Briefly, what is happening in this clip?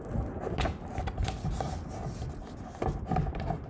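Sheets of paper being handled and changed over: soft rustling with a few sharp crackles and taps.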